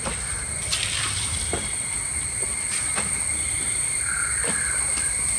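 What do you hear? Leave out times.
Crows cawing a few times over a steady high-pitched insect drone.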